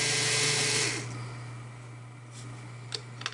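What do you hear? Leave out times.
Small LEGO electric motor running a worm-gear drive that turns a large wheel and its rammer chain, with a steady hum throughout.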